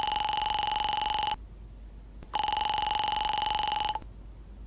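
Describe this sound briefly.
Telephone ringing tone heard down the line while the called number rings.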